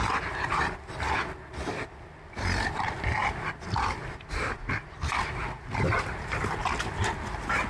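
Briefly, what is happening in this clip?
Two Rottweilers, a puppy and an adult, playing rough.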